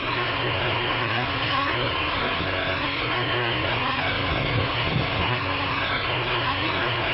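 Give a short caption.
Steady low electrical hum with hiss and a faint steady higher tone: background noise of the recording.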